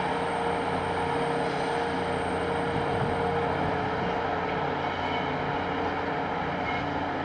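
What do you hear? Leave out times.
Diesel engines of a Network Rail C2103 rail grinding train running with a steady drone as the train pulls slowly away, the sound fading gradually.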